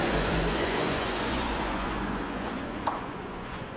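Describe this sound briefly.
Street traffic.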